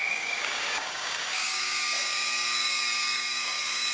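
A short high whistle blast, then an arena scoreboard buzzer sounding one steady, raspy blast for about three seconds, starting about one and a half seconds in.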